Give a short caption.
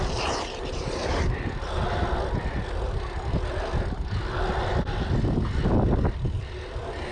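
Wind buffeting the microphone as a hardtail bike rolls fast over an asphalt pump track, with steady tyre rumble and short knocks and rattles from the bike over the rollers.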